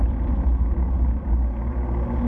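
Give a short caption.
Steady low wind and road rumble on the microphone of a handlebar-mounted camera on a moving bicycle, with scattered light clicks and rattles.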